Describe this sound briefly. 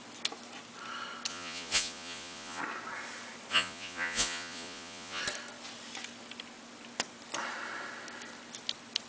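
Plastic gunpla parts of an HGUC Zaku I Sniper Type model being handled: a rifle worked into the figure's hand, giving a handful of sharp, scattered plastic clicks with soft rubbing and rustling between them, over a faint steady hum.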